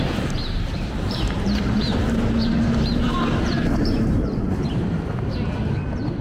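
Outdoor street ambience on a pedestrian avenue, with small birds chirping: short high notes that drop in pitch, repeated several times in the first half. A low steady hum rises and fades in the middle.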